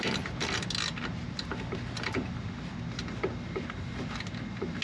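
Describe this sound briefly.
Hand ratchet wrench clicking in irregular runs, with sharp metal clanks and ringing clinks of tools and hardware, as fasteners come off a pickup truck's front suspension.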